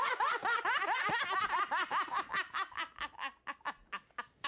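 A man laughing hard in a fast run of ha-ha sounds, trailing off into short, breathy gasps of laughter near the end.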